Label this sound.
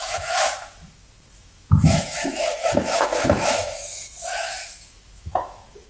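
cloth rubbing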